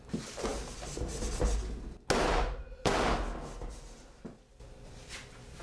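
A filled wooden soap mold handled and jostled on a metal worktable: rough scraping and knocking, with a loud burst of about a second midway.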